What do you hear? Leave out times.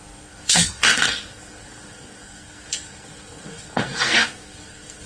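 Small plastic toy parts and capsule being handled.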